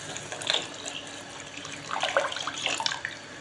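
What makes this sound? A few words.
pouring liquid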